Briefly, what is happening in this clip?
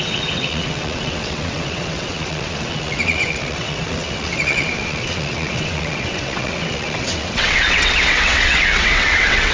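Songbirds chirping over a steady outdoor background.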